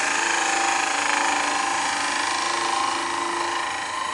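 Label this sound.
wood lathe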